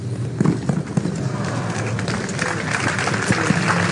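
A tennis ball struck hard by a racket with a sharp crack about half a second in, followed by a few lighter ball hits and footfalls on the hard court. From about one and a half seconds in, applause from the crowd builds up.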